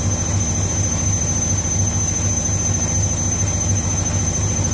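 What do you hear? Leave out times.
Beko WM6152W front-loading washing machine on its spin cycle, the drum turning at high speed with a steady low hum and a steady high-pitched whine.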